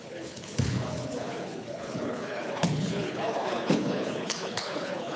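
Heavy thuds of bodies hitting the training mats as partners are thrown or taken down: one about half a second in, then two more in the second half, over the chatter of a large hall.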